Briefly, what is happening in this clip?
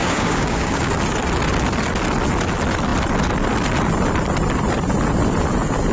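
Wind rushing over the microphone of a Suzuki V-Strom 250 motorcycle running flat out at about 140 km/h, a steady rush of noise.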